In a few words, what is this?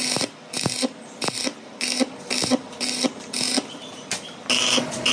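mechanism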